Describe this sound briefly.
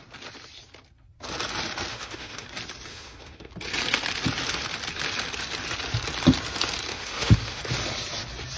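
Hand-packing sounds: pink tape pulled off a tape dispenser and torn, and tissue paper rustling and crinkling as drinkware is wrapped in a box, with a few sharp knocks.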